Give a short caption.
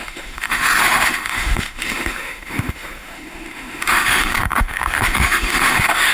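Snowboard sliding and scraping over snow, heard through a head-mounted camera.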